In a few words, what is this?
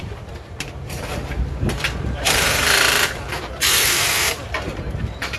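impact wrench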